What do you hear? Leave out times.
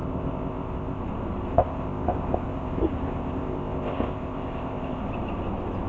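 Steady low hiss with a couple of faint short taps, from hands moving things about in a cardboard box packed with shredded paper filler.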